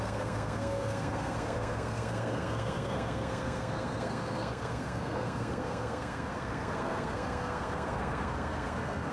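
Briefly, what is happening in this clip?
Road traffic on a bridge, a steady wash of passing vehicles.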